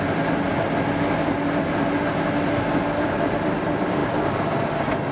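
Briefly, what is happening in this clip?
A locomotive engine running steadily, heard from inside the cab with a constant rail-vehicle rumble.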